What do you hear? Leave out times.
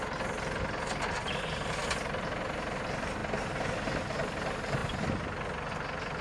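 The New Holland LB110 backhoe's four-cylinder turbo diesel runs steadily under hydraulic load as the backhoe arm swings and digs, with a few sharp knocks from the bucket and boom.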